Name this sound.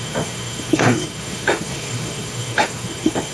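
makeup brush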